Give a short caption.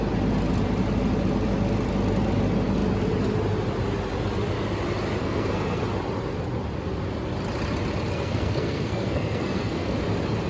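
Diesel generator set in a red soundproof canopy running steadily, its engine hum held at constant speed.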